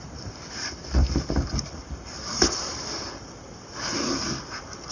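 Pages of a softcover book handled and riffled by hand: a string of short paper rustles and flicks, with one sharp flick about two and a half seconds in.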